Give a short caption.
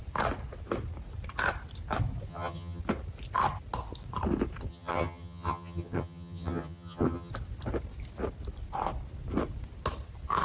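Close-miked chewing of wet chalk chunks in clay paste.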